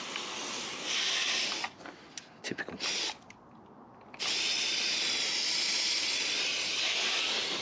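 Hand-pumped IK foam sprayer hissing as it sprays Surfex HD degreaser over an engine bay. Two short bursts come first, then a few clicks, then a long continuous spray.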